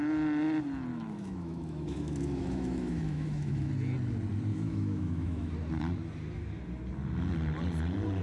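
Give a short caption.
Off-road racing buggy engines revving hard and dropping back, over and over, as the buggies accelerate out of corners and brake into them on a dirt track.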